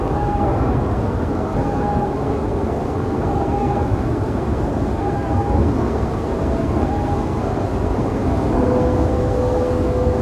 Grevenbroich, Germany - Garzweiler mine atmosphere at night, distant bleeping trains
The trains carrying coal from the mine to the nearby power stations bleep as they move. It is a stormy night and the sound come and goes in the wind.
1 November 2012, ~18:00